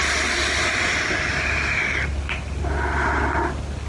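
A person drawing on an e-cigarette: a steady airy hiss of a long pull lasting about two seconds, then a sharp click and a shorter, softer breath.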